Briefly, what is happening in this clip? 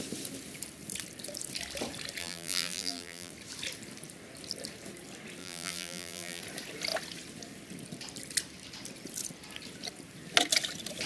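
Water being scooped and poured with a mug in a plastic bucket: irregular trickles, drips and small splashes.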